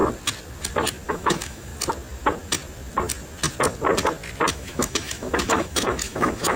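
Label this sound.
paper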